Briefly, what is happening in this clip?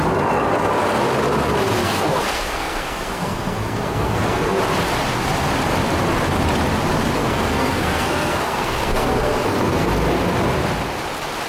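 Yamaha outboard motors backing down, churning the sea into a wash of white water, with wind on the microphone.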